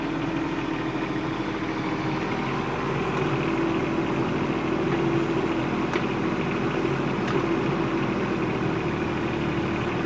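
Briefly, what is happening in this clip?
Bobcat 418 mini excavator's diesel engine running steadily as it digs.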